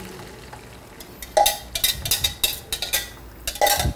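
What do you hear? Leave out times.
A fork tapping and scraping inside a plastic measuring jug to get the last of the beaten egg out into the frying pan.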